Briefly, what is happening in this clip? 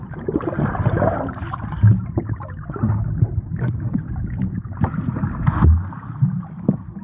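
Muffled water sloshing and gurgling, with irregular knocks and bumps throughout.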